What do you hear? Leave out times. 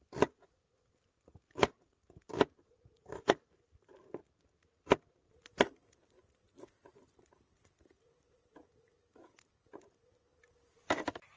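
Knife chopping vegetables on a board.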